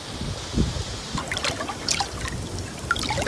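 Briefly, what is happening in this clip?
Shallow water lapping and trickling around rocks at the water's edge.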